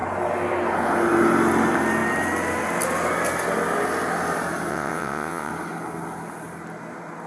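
Engine noise of a passing vehicle, swelling to its loudest about one and a half seconds in and then slowly fading away.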